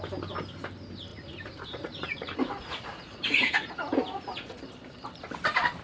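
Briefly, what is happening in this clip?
A cow's foot frying in hot oil in a wok.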